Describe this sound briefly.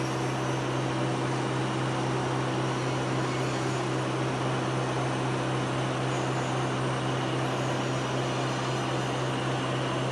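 Robotic casting grinding and deburring cell running, its motor-driven spindles making a steady, loud machine noise with a constant low hum and a thin high whine.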